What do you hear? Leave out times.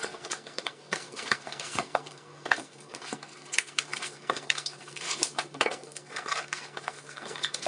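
Cookware being unpacked: clinks and knocks of glass pot lids and cast-aluminium pots being handled, with long stretches of rustling and crinkling from their plastic wrapping. A faint steady low hum runs underneath.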